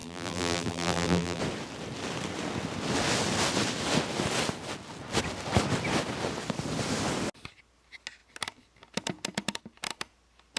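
Loud rustling of a nylon puffer jacket and shuffling as a person gets up from a chair and moves away. About two-thirds of the way in it cuts off abruptly, leaving a scattering of sharp clicks.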